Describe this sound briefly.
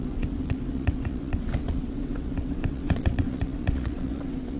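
Stylus tapping on a tablet screen while handwriting.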